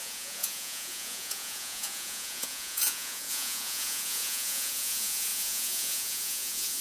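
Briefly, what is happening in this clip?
Yakisoba noodles and cabbage sizzling on a teppanyaki iron griddle, stirred and tossed with two metal spatulas that clack and scrape on the plate.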